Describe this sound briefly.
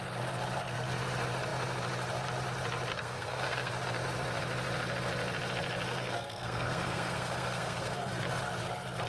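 Scroll saw with a No. 5 blade running and cutting through a thick wooden blank, with a steady motor hum under the sawing.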